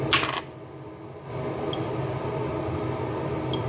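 A brief clink of metal kitchenware, such as a utensil against a cooking pot, about a third of a second in. A steady low hum continues underneath.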